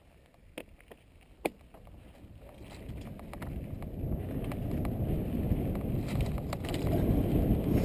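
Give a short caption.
Mountain bike rolling fast down a dry dirt singletrack.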